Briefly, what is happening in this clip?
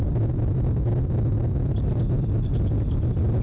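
Steady low rumble picked up by an outdoor webcam microphone.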